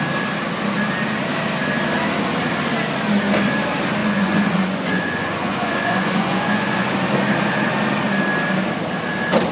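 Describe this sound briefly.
Reversing alarm of an XIAJIN XJ976-32D stone-block forklift loader beeping in a steady string of short beeps over its running diesel engine as the machine backs away.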